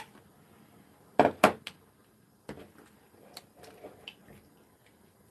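Kitchenware knocking against a cooking pot as chopped vegetables and tofu are tipped in from a plastic container and stirred with a wooden spoon: scattered light clicks, with two loud knocks close together about a second in.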